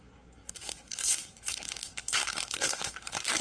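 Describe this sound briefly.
A plastic trading-card booster pack wrapper being torn open and crinkled by hand.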